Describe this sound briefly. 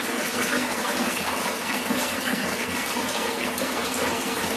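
Water running and splashing in a bathroom sink while a batch of Lego bricks is washed by hand in a plastic basin, with scattered small clicks.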